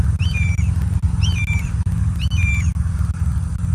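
A bird calls three times, about a second apart, each call short and high-pitched, over a steady low rumble.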